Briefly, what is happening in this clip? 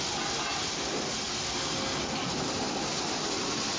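Sawmill machinery running around a live deck log conveyor: a steady dense mechanical clatter. A loud hiss switches on and off several times over it.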